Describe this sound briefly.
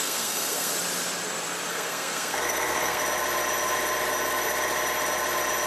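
Hi-TECH 230AL CNC turning center cutting metal, a steady machining whine with several fixed tones over a hiss. The sound changes abruptly a few times as it moves through different operations.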